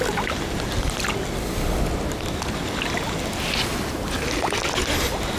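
Low wind rumble on the microphone with light water lapping, broken by scattered small clicks and knocks, with a short flurry of them about four and a half seconds in.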